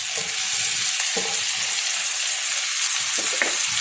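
Chopped spring onions sizzling in hot oil in a metal pan, a steady hiss, with a spatula stirring them and a few light scrapes against the pan.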